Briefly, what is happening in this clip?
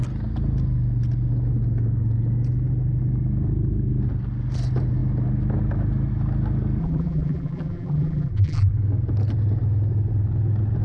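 Quad (ATV) engine running at low speed under load.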